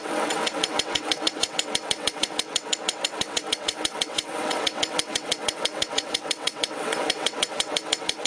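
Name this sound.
hammer on anvil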